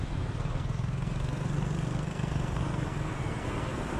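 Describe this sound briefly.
Road noise from a car being driven: a steady low rumble of engine and tyres.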